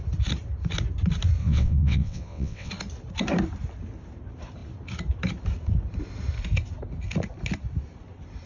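Hoof knife paring the sole and frog of a horse's hoof: a series of short, crisp cutting strokes at irregular spacing. A low rumble swells about a second in.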